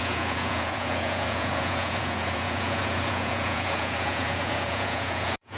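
Diesel truck engine idling steadily, a loud even running noise with a strong low hum. The sound cuts out for a moment near the end.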